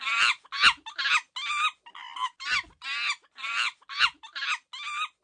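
A chicken squawking over and over in short, high calls, about two a second.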